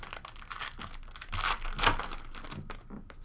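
Wrapper of a 2016 Panini Limited Football card pack crinkling and tearing as it is pulled open by hand, with a sharp crackle about two seconds in, then quieter rustling of the cards being handled.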